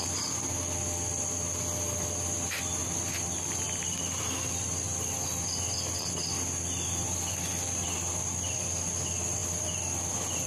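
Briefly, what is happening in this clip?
Steady high-pitched drone of insects, with runs of short repeated chirps over a low steady hum.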